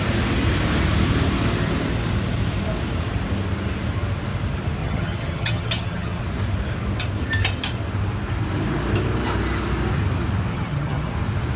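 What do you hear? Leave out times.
Street ambience with a steady low traffic rumble and background voices.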